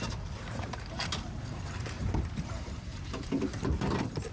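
Low steady rumble aboard a speedboat, broken by a handful of sharp knocks and thumps, the loudest about two and a half and four seconds in.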